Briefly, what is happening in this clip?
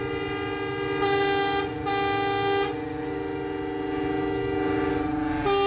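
Several coach air horns sounding at once in long, overlapping held blasts at different pitches, with louder blasts coming and going.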